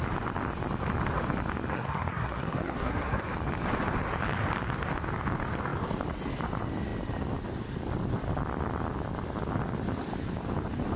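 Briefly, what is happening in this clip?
Steady wind rush on the microphone while riding through traffic, over a low rumble of the vehicle and the road.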